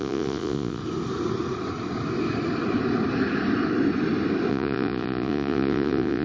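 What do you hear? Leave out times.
Airbus A321 twinjet's engines running at takeoff thrust during the takeoff roll.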